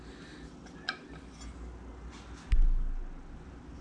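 Handling noise from a clutch spring compressor being seated on a 200-4R direct drum: a light click about a second in, then a single heavy thump a little past halfway that dies away over about a second.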